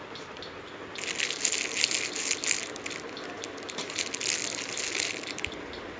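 Thin clear plastic bag crinkling as it is handled and pulled off a rubber air-blower bulb, starting about a second in and stopping near the end.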